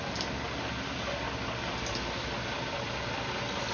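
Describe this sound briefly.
Mitsubishi Fuso FM215H truck's 6D14 inline-six diesel idling steadily.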